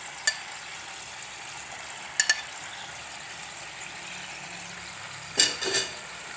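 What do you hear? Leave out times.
Teriyaki sauce sizzling and bubbling in a frying pan as pieces of fried salmon are laid in with a spatula.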